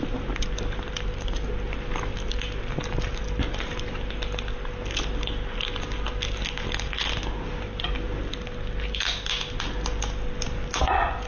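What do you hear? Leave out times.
Raw shrimp shells crackling and tearing as they are peeled by hand, mixed with close-up chewing, picked up by a clip-on microphone. There are many small crackles throughout and a few louder crunches, with a faint steady hum underneath.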